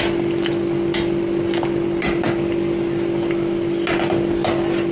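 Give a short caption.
Metal ladle clinking against a white enamel pot while stirring simmering cornelian cherry compote: about fourteen sharp, irregular taps. A steady low hum runs underneath.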